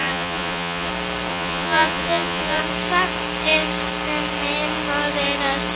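Steady electrical mains hum from a microphone and sound system, with a child's few faint, separated words spoken into a handheld microphone over it.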